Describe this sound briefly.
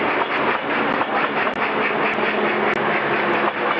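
Steam locomotive working a passenger train: the exhaust and the running of the train make a steady noise.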